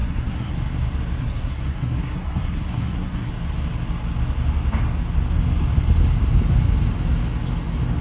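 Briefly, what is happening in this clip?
Truck engine running steadily with a low, even hum.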